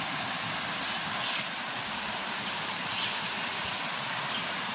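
Steady rushing of river water, an even noise with no break.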